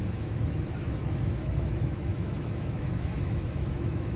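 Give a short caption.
Heavy rain falling steadily during a thunderstorm, with a constant low rumble underneath and a few faint ticks.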